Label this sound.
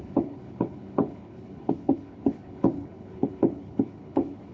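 table tapping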